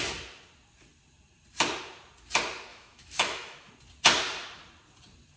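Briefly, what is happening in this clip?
Six sharp knocks, irregularly spaced, each with a short ringing tail: kitchen work while the sweet potatoes are cut up and put in to cook.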